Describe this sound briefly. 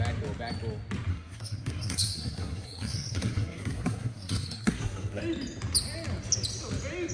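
Basketballs bouncing repeatedly on a hardwood gym floor, with players' voices and short sneaker squeaks, all echoing in a large gym hall.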